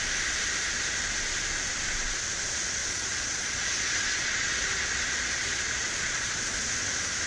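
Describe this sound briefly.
Busch beer can's opening hiss ('Buschhh') drawn out into one long continuous hiss.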